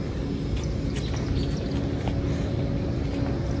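Steady outdoor street background noise with a faint, even hum and a few light clicks.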